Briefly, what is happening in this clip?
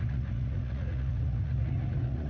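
Lamborghini Huracán Super Trofeo race car's V10 engine idling with a steady, low drone.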